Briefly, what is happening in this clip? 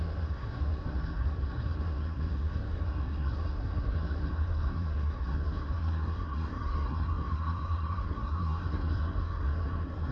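Rental kart engine running at speed on board, its pitch rising and falling slowly through the corners, over a heavy low rumble.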